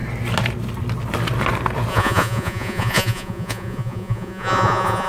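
Handling noise from craft-kit items, a clear mesh vinyl zipper pouch and small etched wooden hearts: scattered light clicks and rustles, the sharpest about two and a half seconds in. A soft hiss fills the last second.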